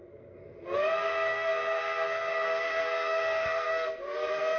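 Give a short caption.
Steam locomotive's multi-tone chime whistle.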